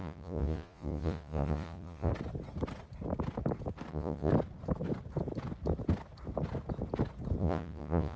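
Hoofbeats of a ridden horse on a heavy sand track, heard from the saddle: a steady, even run of footfalls.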